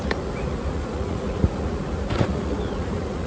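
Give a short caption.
Honeybees humming steadily from an open hive, with a few sharp knocks and clicks from the hive's wooden boxes being worked.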